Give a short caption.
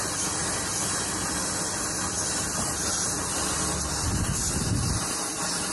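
Steady hiss of a gas welding torch flame.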